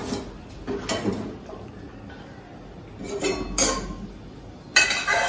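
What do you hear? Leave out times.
Stainless-steel pots knocking and clinking, with a ladle scraping metal, as cooked chow chow is tipped and scraped out of one pot into a pot of dal.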